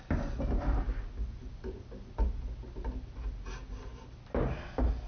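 Clicks and knocks of the X-Carve's Z-axis carriage being handled and fitted against the X-axis gantry rail, with a louder knock about half a second in and two sharp knocks close together about four and a half seconds in.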